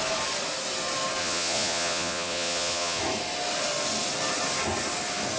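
Small narrow-gauge steam locomotive letting off steam low at its cylinders as it rolls slowly in: a loud, steady hiss that cuts off suddenly near the end.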